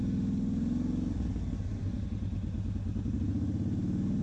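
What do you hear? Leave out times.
ATV engine running under load while being ridden.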